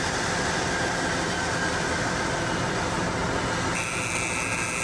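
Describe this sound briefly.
Airbus A320neo jet engines running at low thrust as the airliner taxis in, a steady whining roar.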